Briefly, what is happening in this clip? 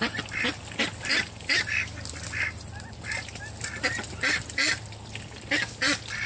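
A white domestic duck hen and her duckling calling: a steady string of short, repeated calls, with a few louder ones here and there.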